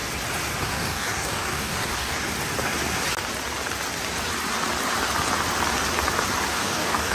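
Steady rain falling, an even hiss with a few faint single drops.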